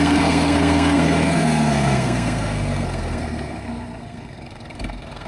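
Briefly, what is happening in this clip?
Farm tractor's diesel engine held at high revs.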